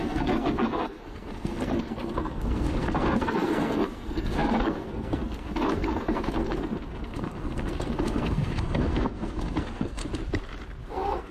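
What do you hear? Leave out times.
Merida eOne-Sixty electric mountain bike ridden over rough trail: continuous tyre rumble with frequent knocks and rattles from the bike, and wind buffeting the microphone, rising and falling in surges.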